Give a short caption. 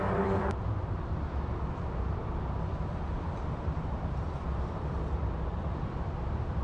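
Steady rumble of road traffic and vehicle engines.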